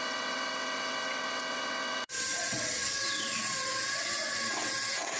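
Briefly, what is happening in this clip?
CNC milling machine cutting metal under flood coolant: a steady, high machine whine made of many even tones.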